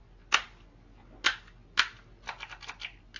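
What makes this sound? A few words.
cordless drill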